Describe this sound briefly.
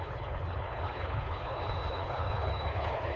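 Jet airliner engines: a steady high whine throughout.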